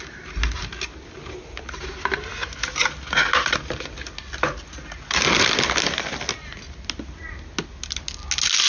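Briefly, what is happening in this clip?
Sunflower seeds poured from a plastic bag into a plastic-bottle bird feeder: the bag crinkling and scattered clicks of handling.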